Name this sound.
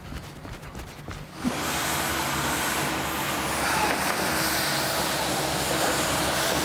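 street traffic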